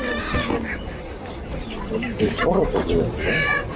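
Market hubbub: voices of people nearby mixed with calls from caged poultry (ducks, geese and chickens). A few short high-pitched calls stand out, one at the start and one near the end.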